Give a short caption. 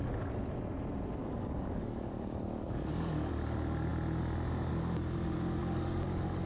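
Italika 200 cc motorcycle engine running under way at road speed, its pitch stepping up and down several times as the revs change.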